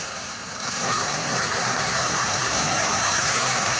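A steady mechanical hum and whir with no speech. It is a little quieter for about the first second, then holds level.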